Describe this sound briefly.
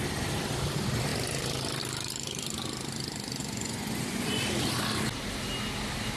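Street traffic noise: a steady engine rumble.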